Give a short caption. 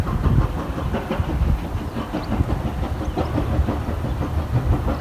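Wind buffeting the microphone: an uneven low rumble that rises and falls in gusts, with a few faint scattered ticks.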